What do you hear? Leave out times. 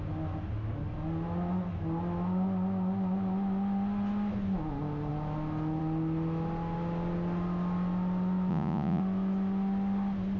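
Dacia Logan Cup race car's engine heard from inside the cabin under hard driving.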